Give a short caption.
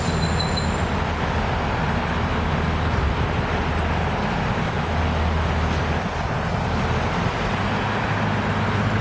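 MTA New York City bus engine running in street traffic, a steady low rumble.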